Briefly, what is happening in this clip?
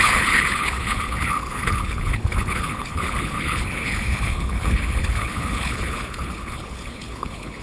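River water rushing and splashing around a whitewater kayak on a swollen river, with paddle strokes and wind buffeting the microphone.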